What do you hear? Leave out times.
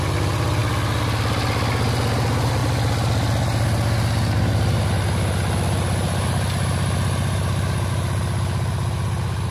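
Single-cylinder diesel engine of a two-wheel power tiller running steadily under load as its cage wheels churn through flooded paddy mud.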